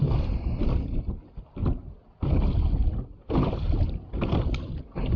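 Kayak paddling: a rush of water and paddle noise with each stroke, roughly one stroke a second, with wind buffeting the microphone.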